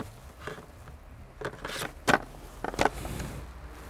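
Plastic clicks, knocks and light scraping as a battery is worked into the power head of an ION Alpha Plus electric ice auger, past its battery-locking latch. A handful of scattered clicks, the sharpest about two and three seconds in.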